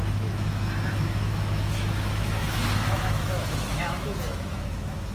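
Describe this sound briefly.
A motor vehicle drives up and passes close by.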